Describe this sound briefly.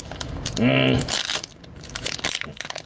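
Foil trading-card pack wrapper being torn open and crinkled by hand, with rapid crackling and rustling of the wrapper and cards.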